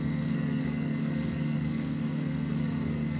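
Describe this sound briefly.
Heavy engine of a tree-trimming crew's bucket truck and brush chipper running at one steady speed: a constant, unchanging drone.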